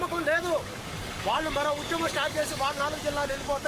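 A man talking, with a steady low rumble of street traffic underneath.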